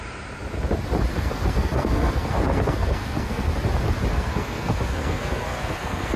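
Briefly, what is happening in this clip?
Steady rush of falling water.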